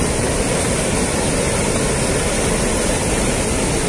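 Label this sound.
weir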